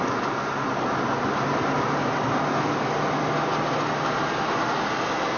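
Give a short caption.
Car engine and tyre/road noise heard inside the cabin while driving on a circuit.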